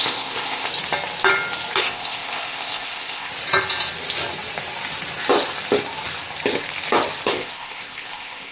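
Sliced onions frying in hot oil in a metal kadhai, a steady sizzle, while a metal ladle stirs them and clinks against the pan every so often.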